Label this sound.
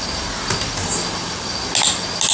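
computer mouse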